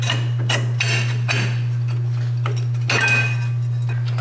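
Rear parking-brake shoes and their springs of a 2002 Chevy Suburban clicking and clinking against the hub and backing plate as they are fitted by hand. A few light metallic ticks come in the first second and a half, then a brief rattle of ringing clinks about three seconds in, over a steady low hum.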